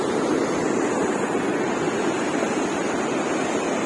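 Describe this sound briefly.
Steady rush of a muddy river running high, its fast water churning and foaming.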